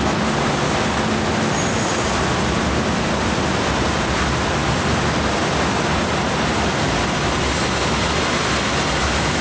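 Passenger coaches of the Bangunkarta train rolling past at close range as it enters the station: a steady rushing noise of wheels on rails.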